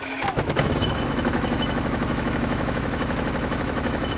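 Powerhorse 3500-watt inverter generator's electric starter cranking, then its single-cylinder engine catching about half a second in and running at a steady, fast putter on full choke at its first start.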